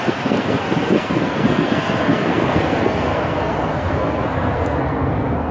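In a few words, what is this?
jet airliner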